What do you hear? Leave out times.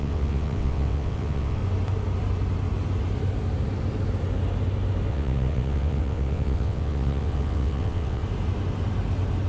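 Seaplane engine running with a steady, loud low drone.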